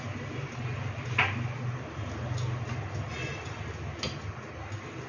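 Light clicks and a brief ringing clink from hands and bangles against a steel plate as dough is pressed and shaped, over a steady low hum.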